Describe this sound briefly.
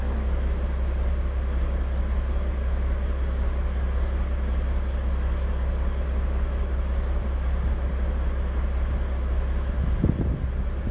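A log truck's diesel engine idling with a steady low rumble.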